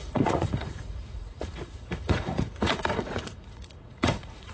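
Irregular knocks, clunks and rustles of handling: a hand working at the camera, then footsteps and a chainsaw, its engine off, being picked up and carried. The loudest knocks come about half a second in.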